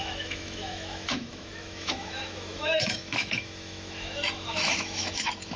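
Metal hand tools clinking and clanking against engine parts in irregular sharp strikes, over a steady low hum, during timing-belt work on a VW Polo 1.2 engine.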